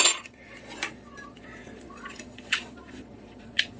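Cutlery clinking against dishes: one sharp clink just after the start, then three lighter clinks spread through the rest of the few seconds.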